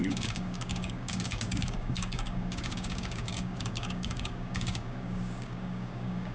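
Computer keyboard typing in several short bursts of clicks, with a steady low hum underneath.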